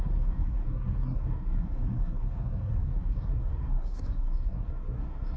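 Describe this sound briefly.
Car driving on a city street, heard from inside the cabin: a steady low road and engine rumble.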